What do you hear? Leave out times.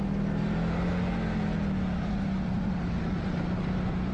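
ATV engine running steadily while riding, its pitch holding with slight rises and dips.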